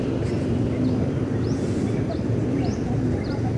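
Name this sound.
birds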